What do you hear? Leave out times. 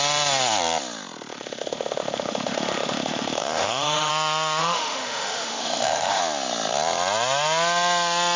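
Stihl MS 381 two-stroke chainsaw with its muffler opened up, revved hard and let back down over and over.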